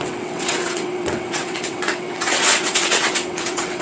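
Yellow plastic utensil scraping cookie dough off a red silicone spatula: light scraping and clicking in two spells, about half a second in and again from about two and a half seconds.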